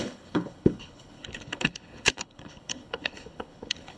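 Close-up handling sounds of crocheting with cotton yarn and a metal crochet hook: light rustling and a quick, irregular run of small sharp clicks as the stitches are worked, the loudest a little past two seconds in.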